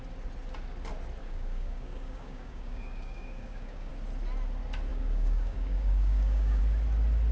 Linz, Taubenmarkt - street ambience /w sound installation
street ambience at Taubenmarkt Linz, trams, cars, people passing, a fountain, a sound installation
(Sony PCM D50, Primo EM172)